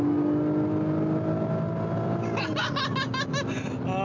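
Heard from inside the cabin, the twin-turbo V6 of a tuned 660 hp Nissan GT-R pulls hard in gear, its note rising slowly under acceleration and easing off about halfway through. In the last second and a half a man laughs loudly over the engine.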